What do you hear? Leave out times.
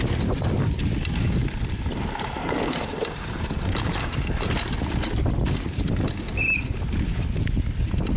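Scott downhill mountain bike at speed on a dry dirt trail, heard from a chest-mounted GoPro: a continuous rumble of tyres on dirt and wind on the microphone, with frequent knocks and rattles from the bike as it hits bumps.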